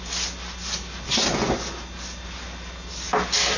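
A slicker brush making a few scratchy strokes through a Shih Tzu's long coat, the strongest about one and a half seconds in. Then two or three sharp knocks about three and a half seconds in, as the brush is set down on the grooming table.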